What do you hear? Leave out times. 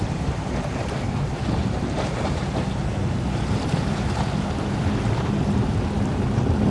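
Powerboat engines running over a steady rush of wind and water.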